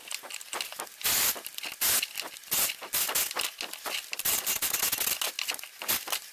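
Irregular clicks, scrapes and knocks of hand work: metal hose clamps, rubber coolant hose and a cordless drill-driver handled on a workbench while the clamps are fitted to the heater's hose stubs.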